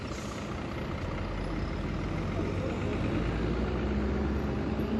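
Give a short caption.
City buses running close by at a stop, a deep diesel rumble under street traffic.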